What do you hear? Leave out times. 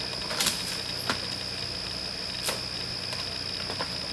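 Whitetail buck rubbing and thrashing his antlers against a sapling and branches: irregular clicking, scraping and snapping of wood in short clusters, with leaf rustle. This is a pre-rut antler rub, the buck marking the sapling as a sign-post for other deer.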